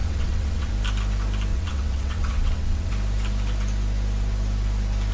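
Steady low electrical hum, with faint scattered light ticks clustered between about a half and three and a half seconds in.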